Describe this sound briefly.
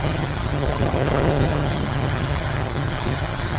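Business jet with twin rear-mounted engines taking off and climbing away, a steady broad rush of jet engine noise with a strong low rumble.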